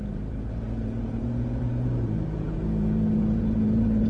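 Low steady hum inside a parked car, made of a few low tones that shift in pitch twice about halfway through, with a few faint ticks near the end.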